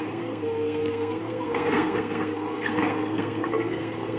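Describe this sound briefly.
A Caterpillar tracked excavator's diesel engine and hydraulics running steadily, the engine note shifting up and down, while its bucket snaps and splinters tree limbs and trunks in a series of sharp wooden cracks.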